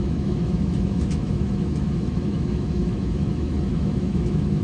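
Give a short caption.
Steady low rumble with a faint hum inside an Airbus A321's cabin as it taxis to its parking position after landing.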